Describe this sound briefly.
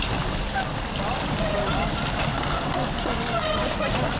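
Spectators shouting and calling out as a pack of cyclocross riders passes close by on a dirt track. Under the voices run the noise of bicycle tyres on dirt and scattered sharp clicks from chains and gears.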